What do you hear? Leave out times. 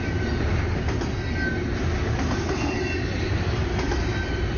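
Double-stack intermodal freight train's well cars rolling past close by: a heavy, steady rumble of steel wheels on rail with regular clacking over rail joints and faint wheel squeal.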